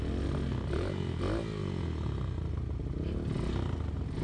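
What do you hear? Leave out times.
Dirt bike engine revving up and down in repeated rises and falls, as the bike is worked over rough trail.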